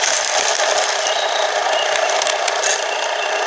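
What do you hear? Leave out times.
Outdoor background hiss with scattered faint ticks.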